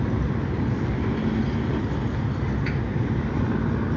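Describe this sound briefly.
CSX freight train's tank cars and boxcars rolling across a steel girder railway bridge: a steady rumble and clatter of wheels on the rails.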